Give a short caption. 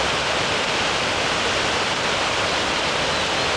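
Steady rush of falling and running water from the Shiraito Falls, a broad curtain of many thin cascades, and the rocky stream below.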